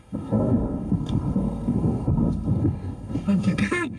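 Thunder rolling as a long low rumble that builds about half a second in and lasts about three seconds, heard from inside a car.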